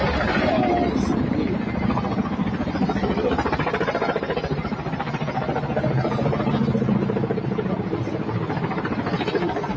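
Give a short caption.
Steady vehicle and traffic noise with indistinct voices mixed in.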